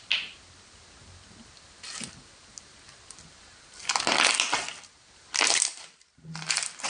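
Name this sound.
slime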